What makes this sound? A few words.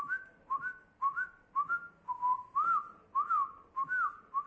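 whistling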